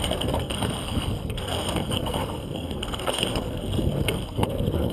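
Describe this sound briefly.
Mountain bike rolling down a rocky dirt trail: tyres crunching over dirt and rock, the bike rattling over bumps, with wind on the microphone.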